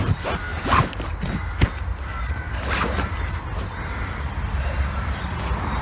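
Handling noise from an inflatable canoe seat being fitted: fabric rustling, webbing straps pulled and plastic buckles knocking, with a few sharp knocks, the loudest about a second in.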